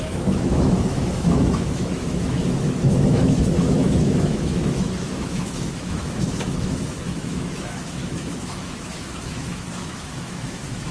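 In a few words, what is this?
thunderstorm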